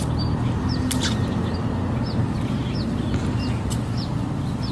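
A bird calling again and again in short, high, falling chirps, roughly one or two a second, over a steady low outdoor hum. A single sharp click comes about a second in.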